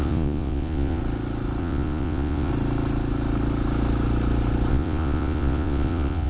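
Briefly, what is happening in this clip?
Yamaha Serow 250's air-cooled single-cylinder engine pulling the bike along a road. The engine note falls and rises again several times as the throttle and gears change.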